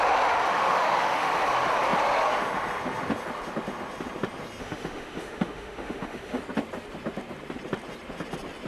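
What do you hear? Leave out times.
Train running on rails.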